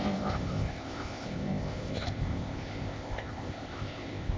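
Boat and jet-ski engines running steadily over choppy inlet water.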